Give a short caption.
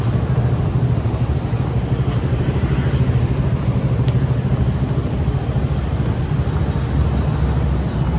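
Steady low rumble of city street traffic, with a faint steady hum running through it.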